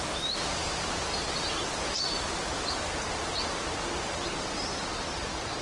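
Outdoor forest ambience: a steady background hiss with a few faint, brief bird chirps.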